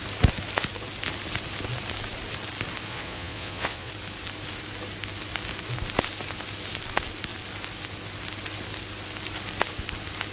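Steady crackling hiss full of scattered sharp pops and clicks, with a low steady hum underneath.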